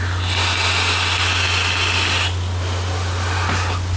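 Air being drawn through the Tauren RDA's airflow holes during a vape hit: a steady hiss that starts about half a second in and stops suddenly about two seconds later.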